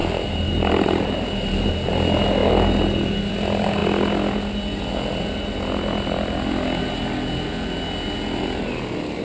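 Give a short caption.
Electric 700-size RC helicopter (Agile 7.2, Pyro 750 motor on 14S) with its main rotor turning and a steady high whine.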